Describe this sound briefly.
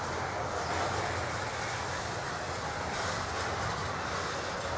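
Intermodal freight cars carrying double-stacked containers and trailers rolling past, steel wheels running on the rails in a steady rumble. A few brief high-pitched wheel squeals come and go through it.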